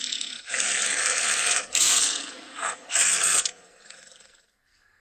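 Tiger growling: several harsh, breathy growls in quick succession over about five seconds.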